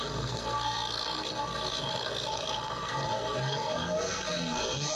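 Small printer DC motor spinning a teardrop Dremel cutter on a homemade mini CNC router, a steady whine as it engraves into wood. Short low hums that change pitch come and go from the router's stepper motors as the axes move.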